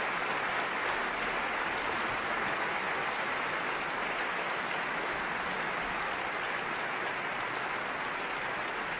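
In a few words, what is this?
audience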